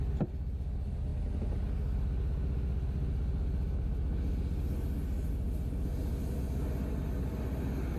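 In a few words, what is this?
engine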